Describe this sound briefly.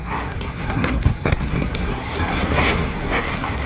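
Wind rushing over the microphone and a snowboard sliding and carving down packed snow, its base and edges scraping.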